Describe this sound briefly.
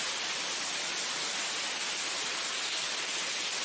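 Steady rain falling: an even hiss with scattered individual drops ticking through it.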